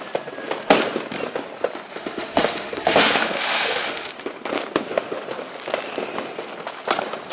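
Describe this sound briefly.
Fireworks and firecrackers (cohetes) going off.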